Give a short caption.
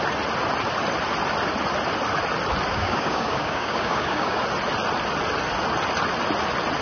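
Shallow moorland stream rushing and splashing over rocks in a steady, even rush of water. A few brief low rumbles of wind buffet the microphone.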